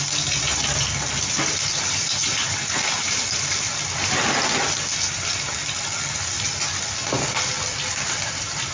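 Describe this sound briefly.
Garlic cloves hitting hot oil in a non-stick kadai.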